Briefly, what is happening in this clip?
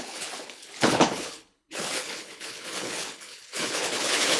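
Thin plastic bag crinkling and rustling as it is pulled off a tree's root ball and crumpled up.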